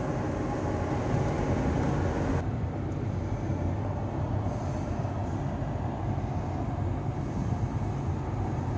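Steady hum and whir of a parked electric drayage tractor's electrically driven auxiliaries (air compressor, hydraulic pump, air conditioning), heard in the cab. A pitched whine in the mix cuts off suddenly about two and a half seconds in, leaving a lower, steady hum.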